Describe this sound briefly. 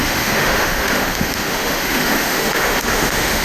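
Snowboard sliding down a snowy slope: a steady rushing hiss of the board on snow, with wind buffeting the microphone.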